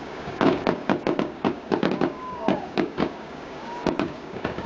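Fireworks shells bursting in quick succession: an irregular string of sharp bangs and crackles, coming in clusters.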